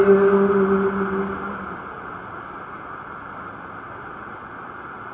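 The closing held note of a sung hymn dies away over about two seconds, leaving a steady background hiss.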